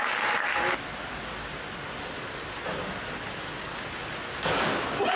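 Spectators applauding for about the first second, cutting off suddenly to a steady hiss of hall background noise. Applause with voices comes back near the end.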